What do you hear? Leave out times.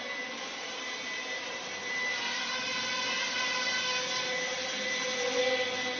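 Walkera QR Ladybird micro quadcopter's four small electric motors and propellers whirring in flight.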